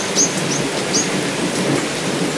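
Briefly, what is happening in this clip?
Steady rain falling, with a small bird chirping in short repeated calls.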